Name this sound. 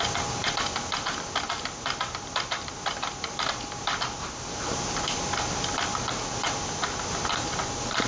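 clicks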